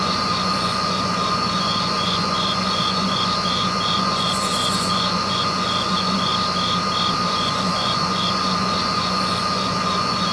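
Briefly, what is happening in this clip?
Crickets chirping in a fast, even pulse over a steady hum with a constant high tone.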